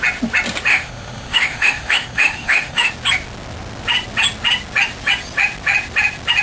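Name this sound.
singing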